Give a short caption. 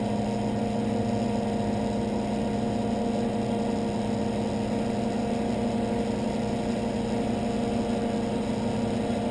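Parked truck running steadily with a constant hum.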